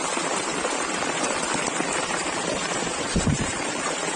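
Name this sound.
running water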